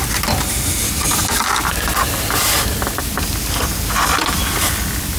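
Small clicks and brief scrapes of multimeter test-lead clips and wires being handled as they are hooked onto a fuel injector's connector pins for a resistance check.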